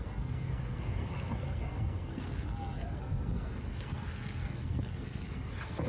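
Outdoor river ambience: wind rumbling on the microphone over gently lapping water, with faint voices and a single knock near the end.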